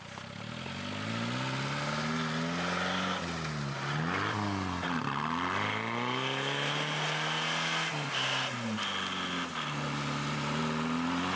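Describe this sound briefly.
Suzuki Vitara's engine revving up and falling back over and over as it drives and spins its wheels through snow, with a few brief lulls.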